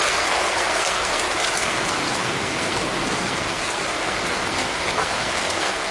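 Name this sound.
rain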